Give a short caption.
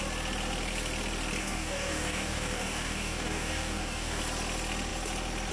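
Engine of a loading machine running steadily at idle, with a few faint knocks over it.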